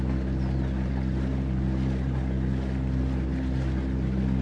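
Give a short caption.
A boat's motor running at a steady cruising speed, an even drone that holds one pitch, with the rush of water and wind against the hull and the microphone.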